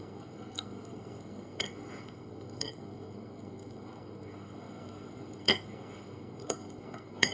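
Fork and spoon clinking against a plate while twirling spaghetti: about seven sharp clinks, the loudest about five seconds in and a quick pair near the end, with chewing between them. A steady low hum runs underneath.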